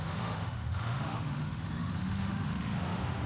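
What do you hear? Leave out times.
Engines of full-size demolition derby cars running loudly together.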